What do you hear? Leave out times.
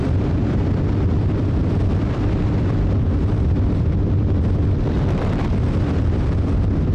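Loud, steady wind rush over the microphone of a moving rider's camera, with a steady low hum underneath.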